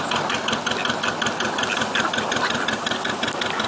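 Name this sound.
boat engine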